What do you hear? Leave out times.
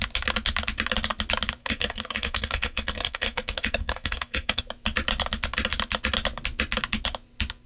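Redragon K530 mechanical keyboard with Gateron Milky Yellow switches, switch pads, felt and Cherry-profile ABS keycaps, typed on quickly and without pause.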